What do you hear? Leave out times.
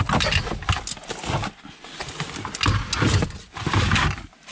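Rescue gear bags being handled and loaded into a car boot.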